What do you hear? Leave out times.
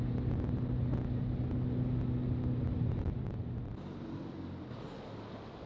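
Boat's outboard engine running at speed with wind and water rushing past.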